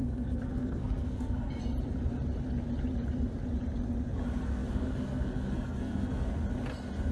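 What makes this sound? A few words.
water dispenser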